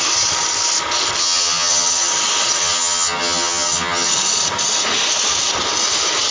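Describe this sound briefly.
Sandpaper held against a spinning wooden table leg on a wood lathe.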